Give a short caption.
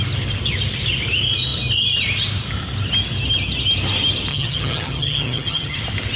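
Many birds chirping and singing over a steady low hum.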